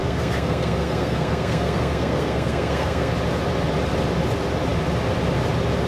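Steady cabin noise inside a New Flyer XDE60 diesel-electric hybrid articulated bus: an even low drivetrain rumble with road noise and a few faint clicks.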